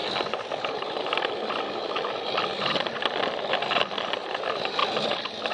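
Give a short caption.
Plarail battery-powered toy train running on plastic track: its small motor and gearbox whir steadily under a constant fine rattle and clatter of wheels and train body on the track.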